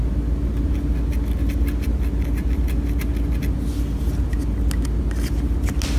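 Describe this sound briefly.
Scattered light clicks and taps of hand work on a fishing-rod section being fitted as a landing-net handle.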